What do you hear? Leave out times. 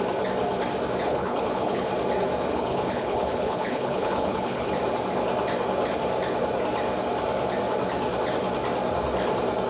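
Gravity-feed paint spray gun hissing steadily as compressed air atomises paint onto a motorcycle fuel tank.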